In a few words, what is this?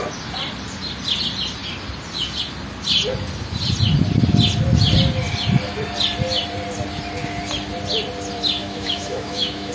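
birds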